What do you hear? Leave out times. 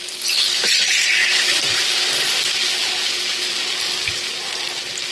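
Egg-batter-soaked sandwiches sizzling as they are laid on a hot George Foreman contact grill.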